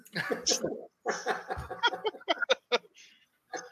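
Men laughing over a video call: a short burst, then a quick run of short laughing bursts that trails off near the end.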